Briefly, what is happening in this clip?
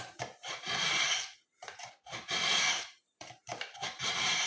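Kitchen knife blade pulled through the coarse slot of a BAUM ZINDECH ZRT-400 manual pull-through sharpener.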